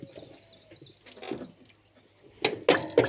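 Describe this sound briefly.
Birds chirping in repeated short phrases.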